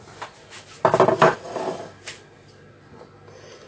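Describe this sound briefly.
Dishes and kitchen utensils being handled and set down: a string of separate knocks and clinks.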